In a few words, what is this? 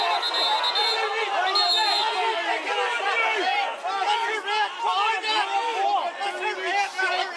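crowd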